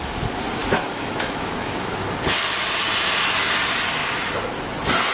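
High-frequency blister welding and cutting machine running with steady noise. There are clicks about half a second in, then a loud hiss that starts abruptly about two seconds in and cuts off sharply some two and a half seconds later.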